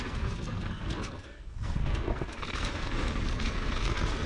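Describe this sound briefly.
Riding noise from a GT Fury downhill mountain bike rolling fast down a dirt trail: a heavy low rumble of wind on the microphone and tyres on the dirt, with constant rattling and clatter from the bike.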